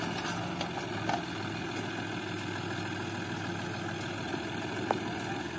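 John Deere 5050D tractor's three-cylinder diesel engine running steadily as it pulls a loaded trailer over rough ground, with a few short sharp clicks.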